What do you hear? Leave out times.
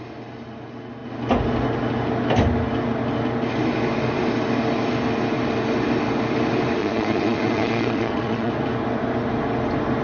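Metal lathe running while a boring bar cuts the bore of a spinning hub: a steady machining hiss.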